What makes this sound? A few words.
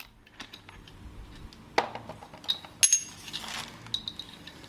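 alternator pulley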